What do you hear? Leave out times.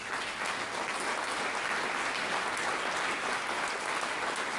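Audience applauding.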